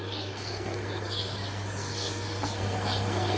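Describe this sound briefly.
Small birds chirping faintly over a steady low hum from the garden's pool and irrigation pump.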